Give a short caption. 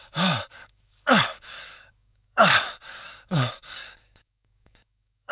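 A man's voice heaving breathy, groaning sighs, each one falling in pitch, six in all with short pauses between: the laboured breathing of an exhausted, failing old man.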